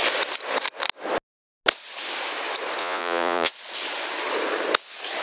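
Rifle shots at running hogs: a string of sharp cracks, the strongest spaced a second or two apart, over a steady rushing noise. The sound cuts out to silence for a moment about one and a half seconds in.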